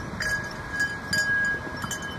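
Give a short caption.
Bells on a running herd of horses ringing and jangling.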